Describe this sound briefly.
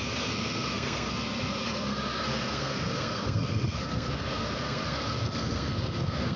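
Steady vehicle noise from riding close behind a Mercedes-Benz intercity bus: engine and road noise, with a thin steady whine throughout.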